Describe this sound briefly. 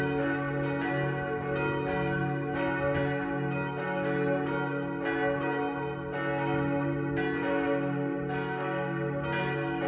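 Three swinging church bells, cast by Otto in 1964 and pitched C-sharp, F-sharp and A-sharp, ring together as a partial peal. Their strikes overlap continuously in an irregular pattern, with a steady hum underneath.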